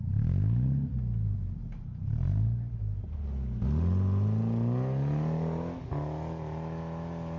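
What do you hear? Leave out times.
Engine of a tube-frame trial 4x4 buggy revving up and down in repeated swells.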